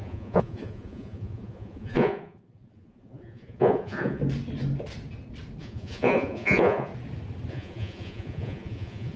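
Kitchen clatter of dishes, utensils and cabinet being handled: scattered knocks and clinks, the loudest a sharp knock about two seconds in, then a run of clatter and two pitched clinks close together near the end.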